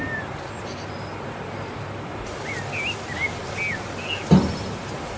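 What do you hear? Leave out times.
Eggs frying with a steady soft sizzle as a wooden spatula stirs them in a nonstick pot, with two knocks of the spatula against the pan.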